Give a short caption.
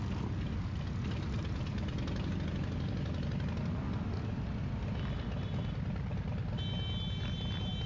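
Harley-Davidson V-twin motorcycle engines running steadily with a deep, loud rumble as the bikes ride together.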